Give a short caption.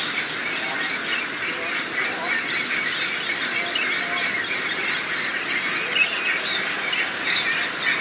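Insects calling steadily: a continuous high-pitched trill typical of crickets.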